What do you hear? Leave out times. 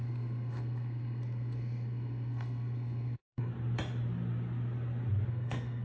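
A shoemaker's hammer tapping a hand tool against a shoe sole.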